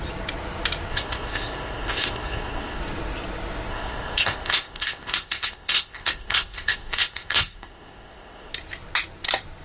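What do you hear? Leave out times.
Hand pop-rivet gun squeezed stroke after stroke.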